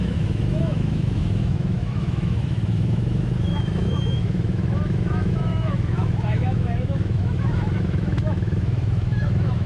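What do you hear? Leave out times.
A motorcycle running steadily on the move, with people's voices over it.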